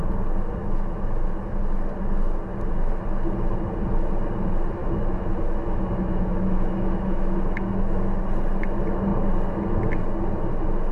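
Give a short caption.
A car driving steadily along a road: continuous engine hum and tyre and road rumble, with a few light ticks.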